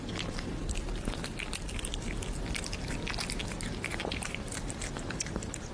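A cat chewing and nibbling at the claws of its own front paw, close to the microphone: a dense run of small, irregular clicks.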